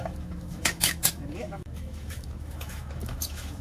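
Metal ladle stirring soup in a metal cooking pot, clinking sharply against the pot a few times about a second in, over a steady low rumble.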